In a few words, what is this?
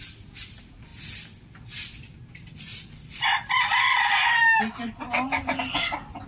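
rooster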